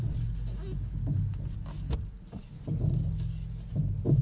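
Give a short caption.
Car running on the road, heard from inside the cabin, with repeated short knocks as the steering wheel is turned left and right: a suspension or steering noise whose cause is not given.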